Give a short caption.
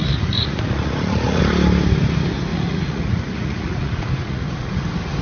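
Outdoor street-market ambience: a steady low rumble of traffic.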